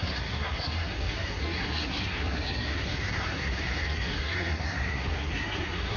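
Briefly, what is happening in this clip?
A steady low rumble with a few short, high bird chirps scattered through it.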